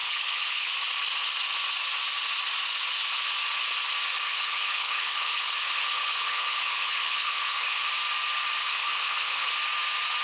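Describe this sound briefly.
Steady airliner jet noise, heard as a hiss without rumble, with a thin whine that slowly rises a little in pitch.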